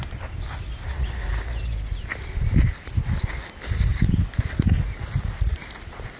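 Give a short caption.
Footsteps and scuffs on dry dirt.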